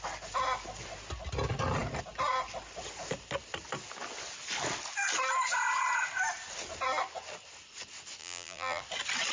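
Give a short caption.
A steel trowel scraping and knocking as mortar is spread and pointed on concrete blocks, giving short sharp clicks and scrapes throughout.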